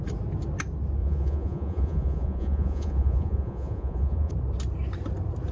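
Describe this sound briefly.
A few light clicks and knocks as the entry step's hinged lid is unlatched, lifted and set back, over a low steady rumble.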